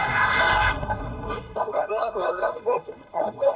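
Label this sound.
horn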